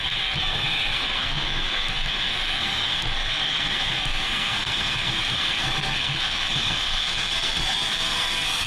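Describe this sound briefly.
Steady wind and road noise on a bicycle-mounted GoPro riding along a road.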